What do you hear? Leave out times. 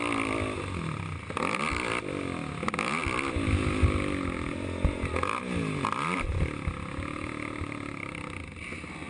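450-class race quad's single-cylinder four-stroke engine, heard from the machine itself, revving high and dropping back again and again as the throttle is worked over the track.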